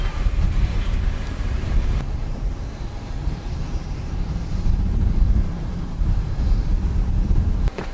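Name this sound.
rumble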